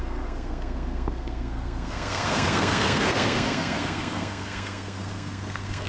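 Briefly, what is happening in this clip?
A small wave washing up onto a sandy beach.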